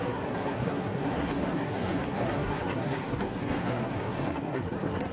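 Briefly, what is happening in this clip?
Train running through a tunnel, heard from aboard the moving train: a loud, steady rumble and rattle of wheels on the rails.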